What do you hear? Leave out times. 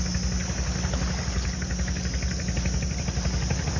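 A steady low motor drone that holds through the whole stretch, with a constant high hiss above it.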